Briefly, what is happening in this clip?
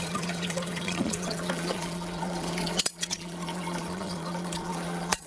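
Water splashing and trickling as it circulates through a recirculating deep water culture hydroponic system's buckets, over a steady low hum.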